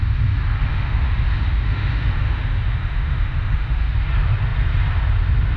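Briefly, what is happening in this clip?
Boeing 747-400's four jet engines at takeoff power as the airliner rolls down the runway: a steady, loud, deep rumble.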